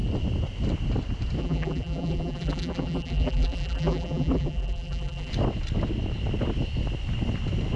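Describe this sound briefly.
Wind rushing over the microphone of a camera on a mountain bike riding down a dirt forest trail, with frequent clatter and knocks from the bike going over bumps. A steady high-pitched buzz runs underneath.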